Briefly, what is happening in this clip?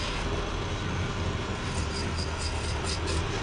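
Belt-driven wood lathe running steadily with a low hum while a hand-held chisel cuts a spinning wooden charpai leg, giving bursts of hissing cutting noise.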